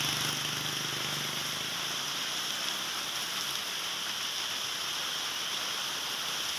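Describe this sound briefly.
Heavy rain pouring onto a wet road: a dense, steady hiss, with traffic driving through the water.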